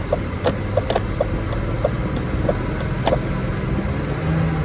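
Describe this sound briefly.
A 2000 BMW 528i's 2.8-litre inline-six idling just after a cold start, with the coolant still cold. Its engine speed rises and falls a few times.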